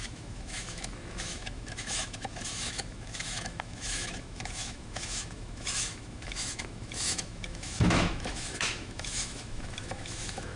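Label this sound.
mousetrap car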